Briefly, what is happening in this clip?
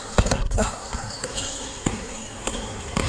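Basketballs bouncing on a hardwood gym floor.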